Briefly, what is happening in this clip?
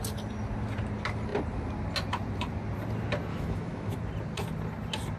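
Hand screwdriver working screws out of the metal exterior trim of a panic-bar door.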